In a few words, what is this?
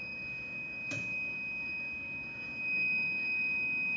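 alarm buzzer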